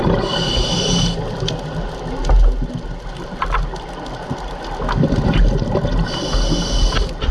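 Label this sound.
scuba breathing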